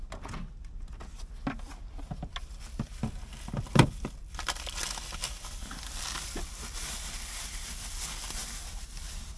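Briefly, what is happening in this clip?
Handling of cooking gear and food packaging: a run of small knocks and clicks with some crinkling, a few of them sharp.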